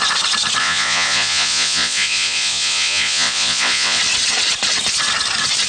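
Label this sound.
air blow gun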